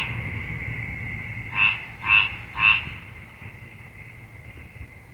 Sound effects > Animals
The croak of a squirrel tree frog.